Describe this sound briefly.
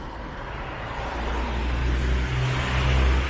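A motor vehicle passing close by.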